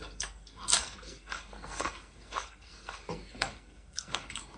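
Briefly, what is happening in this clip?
A person biting and chewing food close to the microphone: a run of short crunches and mouth clicks while eating rice and curry by hand with a raw green chili.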